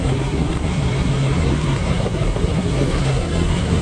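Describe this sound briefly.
Cabin noise of a Robinson R44 helicopter in cruise flight, heard from inside the cabin: a loud, steady drone of engine and rotors with a strong low hum, unchanging throughout.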